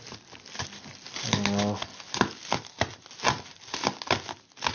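Bubble wrap crinkling and crackling in irregular bursts as it is cut and pulled open with a knife. A short hummed voice comes about one and a half seconds in.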